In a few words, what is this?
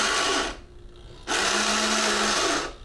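toy motor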